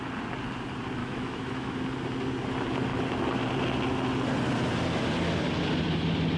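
Chevrolet Silverado pickup truck driving up a dirt track and passing close by, its engine running at a steady speed and growing louder as it approaches.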